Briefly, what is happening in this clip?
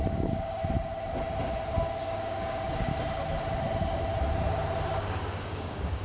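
JR Kyushu Kiha 220 diesel railcar pulling into the platform.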